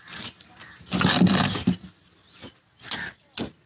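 A thin steel rod scraping loudly against concrete and brick as it is pulled out of a crack, about half a second in. From about two and a half seconds in come sharp, ringing hammer strikes on the steel rod, about two a second.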